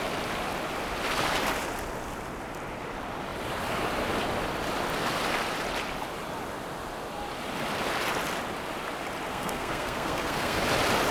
Orzechowo, at the beach - waves over rocks
medium size waves washing over medium size rocks
Poland, 15 August 2015